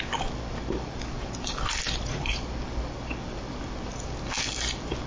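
Close-miked chewing of baked pizza crust with no sauce or cheese, faint crunching and mouth clicks. There are two louder crunches, about two seconds in and near the end.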